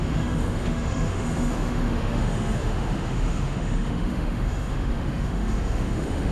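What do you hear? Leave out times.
Steady road traffic noise, with engine rumble swelling a few times as vehicles pass.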